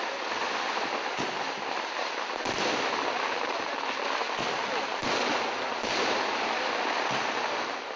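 Fireworks display: aerial shells bursting, about seven sharp bangs at irregular intervals over a steady background of noise.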